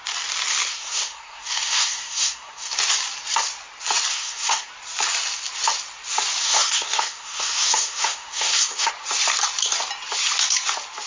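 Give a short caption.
Hands pressing and squeezing slime: first a puffed-up slime under a crinkly foil sheet, later a fluffy foam slime, each press giving a crackling, crinkly squish.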